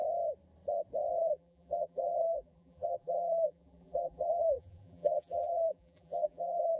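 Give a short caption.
Spotted dove cooing.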